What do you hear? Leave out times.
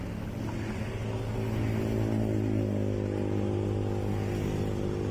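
Road traffic with motorcycles and cars passing.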